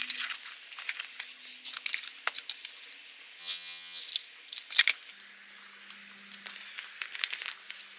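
Paper and cardboard being handled: irregular crinkling and rustling of a kraft box, wrapping paper and a padded mailer, with small clicks and taps, the sharpest about four and a half seconds in.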